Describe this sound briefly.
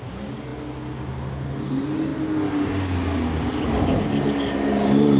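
Ferrari 488 Pista's twin-turbo V8 through a Novitec exhaust, accelerating out of a hairpin. Its note holds steady.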